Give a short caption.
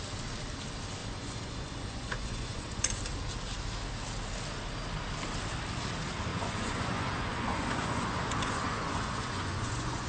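Road traffic noise.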